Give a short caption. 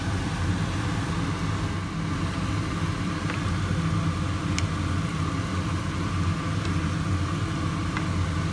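A steady low mechanical hum.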